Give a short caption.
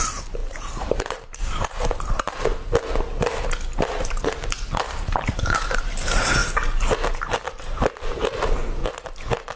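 Biting and chewing frozen basil-seed ice: a dense run of crackling crunches.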